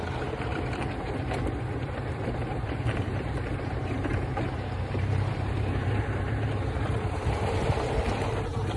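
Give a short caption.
Golf cart driving along, its engine running with a steady low hum.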